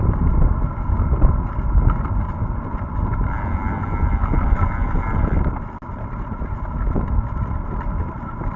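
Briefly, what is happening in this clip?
Wind buffeting the microphone of a bicycle's handlebar camera, over tyre noise on a wet, muddy road, with occasional knocks as the bike hits bumps.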